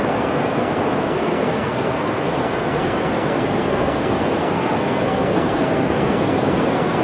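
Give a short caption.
Atlantic Ocean surf breaking on a flat sandy beach: a steady, continuous wash of waves that swells gently now and then, with no single crash standing out.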